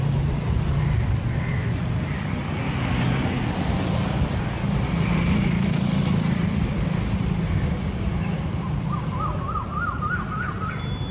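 Street traffic ambience: a steady low traffic rumble that swells about five and a half seconds in as a vehicle passes. Near the end a bird gives a quick warbling call, repeated several times in a row.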